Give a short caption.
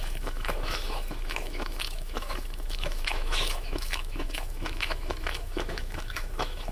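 Close-miked chewing and crunching of food eaten by hand.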